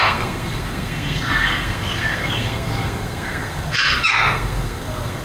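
Rose-ringed parakeets giving a harsh screech that falls steeply in pitch, then soft chattering notes, then two more quick falling screeches a little after three and a half seconds in.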